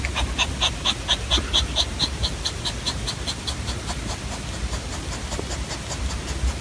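Golden retriever puppy breathing fast and shallow through its open mouth in its sleep, a faint, even run of quick puffs about five a second, strongest in the first half and fading after. It is pant-like breathing although the room is not hot, which the owner takes for the precursor of snoring.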